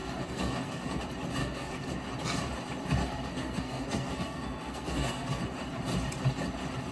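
Miele W5877 front-loading washing machine running mid-cycle: a steady motor hum over a low rumble, with irregular thumps and clicks from the drum, the loudest about halfway through and near the end.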